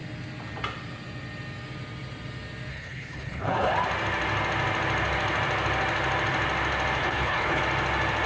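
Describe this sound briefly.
Monarch 610 Hydro Shift tool room lathe with its 10 hp motor running quietly.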